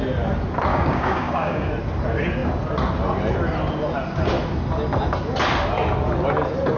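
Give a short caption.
Foosball being played: the ball is struck by the rod-mounted players and knocks against the table, giving sharp knocks at irregular intervals.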